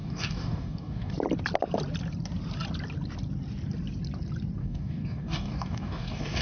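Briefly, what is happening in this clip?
Seawater sloshing and trickling among harbour rocks over a steady low rumble.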